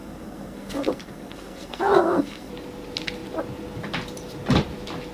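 Domestic cat giving a short vocal sound about two seconds in, then scattered light taps and one heavy thump as it runs and pounces after a laser dot on the rug.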